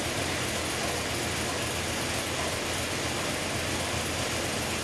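383 cubic-inch LT1 small-block V8 running on an engine dyno at a steady speed: a loud, even, rough exhaust note through open long-tube headers.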